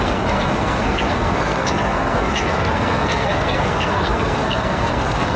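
Steady outdoor city hum with a low rumble, under the light ticking of footsteps on paving. A few short, faint bird calls come around the middle.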